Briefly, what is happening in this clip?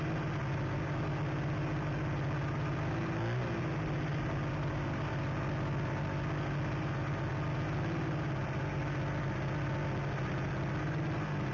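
Snowmobile engine running steadily and loud, heard from on board the moving sled, with a few small rises and falls in pitch.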